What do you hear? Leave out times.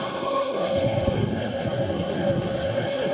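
Leaf blower running steadily, a rush of air with a steady motor whine, blowing air through a heat exchanger.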